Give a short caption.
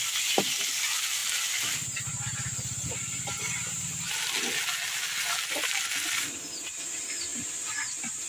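Pieces of fish frying and sizzling in oil in a metal kadai over a wood fire, with a metal spatula clicking and scraping against the pan as they are stirred.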